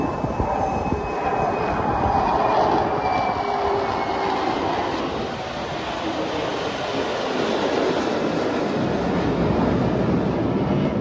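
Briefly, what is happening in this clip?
Jet aircraft flying over in formation.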